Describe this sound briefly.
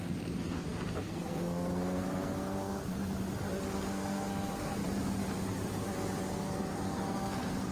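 A pack of motorcycles on a freeway: a steady engine drone from the bike carrying the camera, with the engines of nearby bikes revving up and down over it as riders lift into wheelies.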